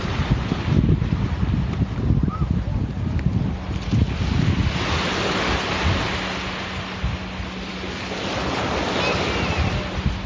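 Small surf breaking and washing up the sand, with wind buffeting the microphone; the wind rumble is strongest in the first half, and the hiss of a wave's wash swells about halfway through.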